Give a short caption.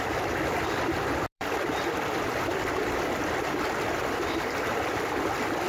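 Shallow rocky stream rushing steadily over stones and small rapids, cut by three momentary gaps where the sound drops out.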